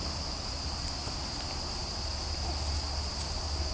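Steady high-pitched insect chorus, a continuous trill that does not change, over a low rumble.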